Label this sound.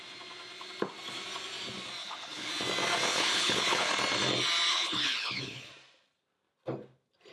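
hand mixer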